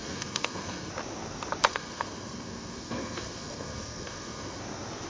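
Steady low room hum with a few short, sharp clicks, the loudest a little over one and a half seconds in.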